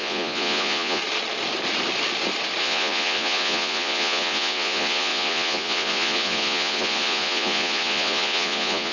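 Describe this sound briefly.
Heavy typhoon rain falling on a moving car's roof and windshield, heard from inside the cabin: a dense, steady patter of drops that swells a little now and then.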